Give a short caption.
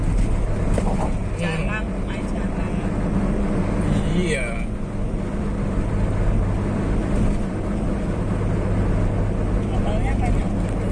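Steady low drone of a car's engine and tyres at highway speed, heard inside the cabin.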